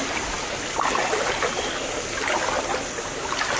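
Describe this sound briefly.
Small rainforest stream flowing steadily.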